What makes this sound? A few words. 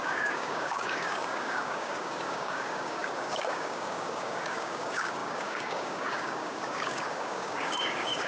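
animal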